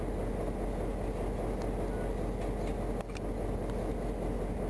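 Steady rumble of a diesel freight locomotive heard from aboard while it rolls along at speed: the engine running and the wheels on the rails, with a few light clicks. The sound dips briefly about three seconds in.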